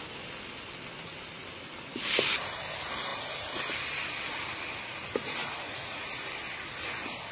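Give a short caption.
Soybeans and chicken legs sizzling steadily in a hot pan.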